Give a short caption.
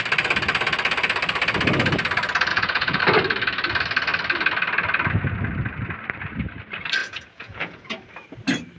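Sonalika DI 740 III tractor's diesel engine running with a loud, steady clatter.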